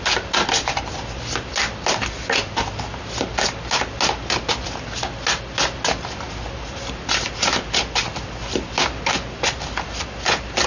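A tarot deck being shuffled by hand: a run of sharp, irregular card clicks and slaps, a few a second.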